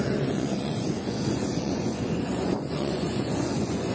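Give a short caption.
Steady wind noise rushing over the microphone while cycling.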